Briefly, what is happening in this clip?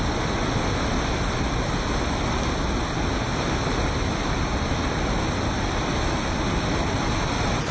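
Muddy floodwater of a swollen river rushing and churning over a bank of mud and debris, a loud, steady rush of water.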